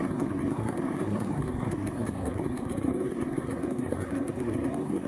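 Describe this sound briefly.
Trail motorcycle engine running steadily under way, holding an even pitch.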